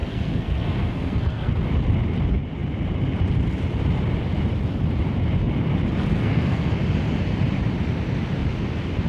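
Wind buffeting the microphone in a steady low rumble, over the wash of choppy water.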